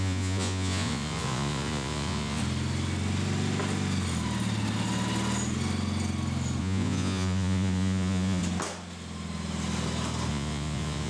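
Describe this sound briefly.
Gravely garden tractor's engine running under load while it pushes snow with its front plow blade, the engine note rising and falling as it works.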